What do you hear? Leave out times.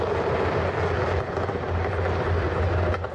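Fireworks fired from the sides of the Taipei 101 skyscraper, heard from close beneath: a dense, unbroken crackle of many small reports over a steady low rumble.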